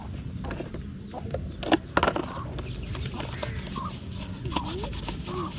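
Chickens clucking, with short calls in the second half and two sharp knocks about one and a half seconds in.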